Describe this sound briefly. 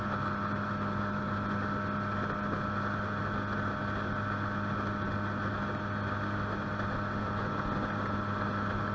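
A 20 hp Mercury four-stroke outboard motor running steadily with the boat under way, an even drone that holds the same pitch and level throughout.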